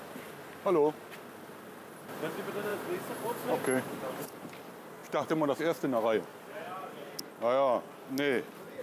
Flughafen Berlin-Tegel, Flughafen Tegel, Berlin, Deutschland - Jaja…, nee…, genau
Wenn der Taxifahrer lieber quatschen möchte, darf man auch mal das zweite in der Reihe nehmen… / If the taxi drivers prefer to chat, you may also take the second in the row...